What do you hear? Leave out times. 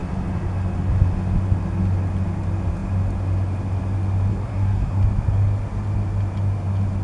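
Steady low background hum or rumble.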